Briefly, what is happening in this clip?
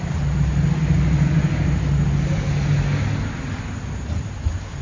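A motor vehicle passing by.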